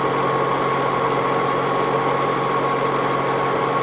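Steady background hum and hiss with a few constant tones, unchanging throughout.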